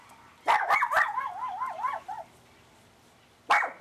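Miniature Pinscher barking. There is a sharp bark at the start, then a quick run of barks about a second in that trails into a wavering, warbling cry lasting over a second. One more bark comes near the end.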